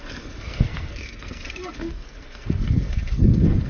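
Mountain bike rolling down a dirt forest trail: low rumbling and knocking from the tyres and frame over the bumpy ground, heaviest in a stretch near the end.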